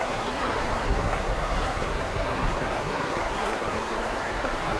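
Steady rush of fast-flowing creek water, an even hiss.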